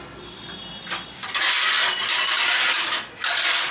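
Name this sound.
dishes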